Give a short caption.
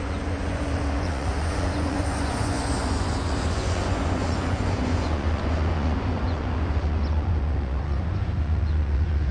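BNSF diesel freight locomotives working hard up a grade, a loud, steady, deep engine drone.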